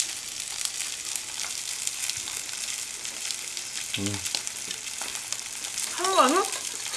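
Tomahawk steak sizzling on a grill pan over a portable tabletop stove: a steady crackle full of tiny pops. Short vocal sounds come about three and a half seconds in and again about six seconds in, the second rising and falling in pitch.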